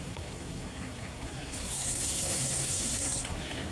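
Spinning fishing reel whirring while a hooked fish is fought on a bent rod: briefly at the start, then again for nearly two seconds in the middle, over a steady low hum.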